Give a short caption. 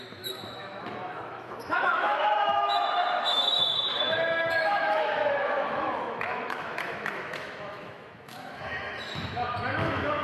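Live sound of an indoor basketball game: players' voices calling out, a basketball bouncing on the hardwood floor and sharp knocks on the court, echoing in a gymnasium.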